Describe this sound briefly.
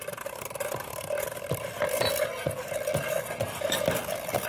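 Kitchen handling at a glass mixing bowl.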